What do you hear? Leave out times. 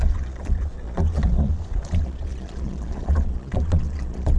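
Wind buffeting the kayak-mounted camera's microphone in a heavy low rumble, with water slapping and splashing against the plastic kayak hull.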